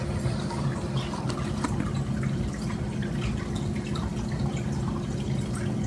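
Aquarium water trickling and dripping in small irregular ticks over a steady low hum.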